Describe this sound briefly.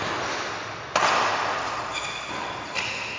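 Badminton rally.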